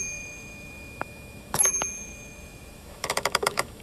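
Fisher-Price toy house doorbell: pressing the button strikes the small bell, which rings twice, about two seconds apart, each ring fading away. Near the end comes a quick run of light clicks.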